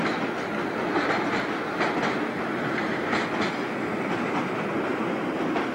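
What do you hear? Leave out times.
A British Rail class 485/486 electric train, former London Underground tube stock, running along the pier track. Its steady running noise is broken by irregular clicks of the wheels over the rail joints.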